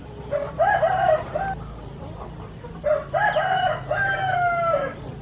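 A rooster crowing twice, each crow broken into several syllables, the second ending on a long falling note.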